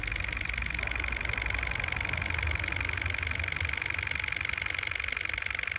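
Wiggers Stiwi 2 model Stirling engine running steadily, its piston, displacer and flywheel linkage giving a fast, even mechanical rattle with a high-pitched hum.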